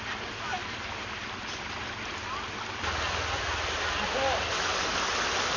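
Steady rush of flowing floodwater, louder from about two and a half seconds in, with faint voices calling in the background.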